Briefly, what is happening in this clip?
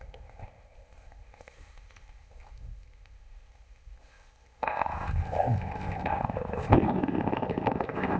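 Scuba regulator breathing heard underwater: five irregular bursts of exhaled bubbles rushing past the microphone, the last one long, with quieter water noise between.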